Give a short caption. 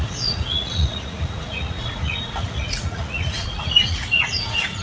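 Birds chirping.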